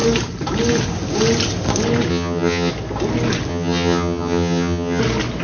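Brastemp BWK14 14 kg top-load washing machine agitating a load at medium water level. Its drive whines up and down with each back-and-forth stroke, about two strokes a second, while the water sloshes and splashes.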